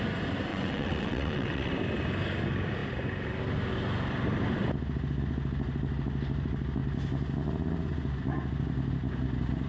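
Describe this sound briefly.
Rally car engines running steadily.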